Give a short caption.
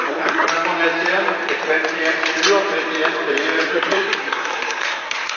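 Speech: a man talking, with a few sharp clicks scattered through it.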